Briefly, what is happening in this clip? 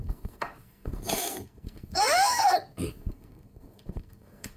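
A child's voice making wordless noises: a breathy hiss.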